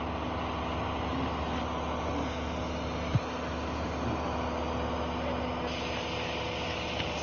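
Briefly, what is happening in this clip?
Front-loader garbage truck's engine idling steadily, with a couple of brief knocks.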